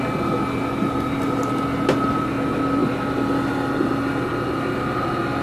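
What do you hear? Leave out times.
Canon Pixma TS3450's flatbed scanner at work: a steady motor whine made of several held tones as the scan head travels under the glass.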